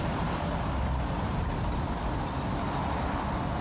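City street traffic: a steady noise of cars driving past.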